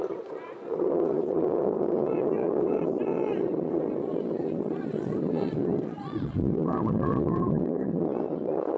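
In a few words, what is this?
crowd chatter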